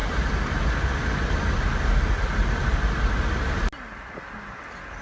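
Road and engine noise inside a moving car: a steady low rumble that cuts off abruptly about three and a half seconds in, leaving a much quieter background.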